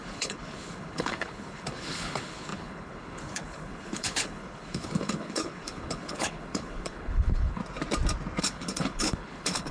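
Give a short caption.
Metal camping cookware clinking and rattling as a nested pot set is handled and unpacked, many light knocks and scrapes with a few short metallic rings from the pot and lid.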